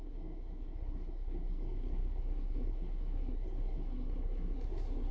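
Steady low rumble and hiss inside a parked car's cabin, cutting in abruptly at the start, with a few faint clicks near the end.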